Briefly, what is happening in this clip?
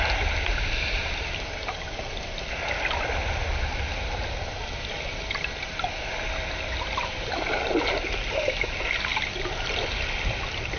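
Sea water heard underwater, just below the surface: a steady low rumble under a gurgling wash that swells and fades several times, with scattered faint clicks.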